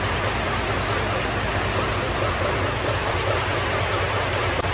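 Steady, loud rushing noise with a low hum under it, as from a fan running in the kitchen by the oven.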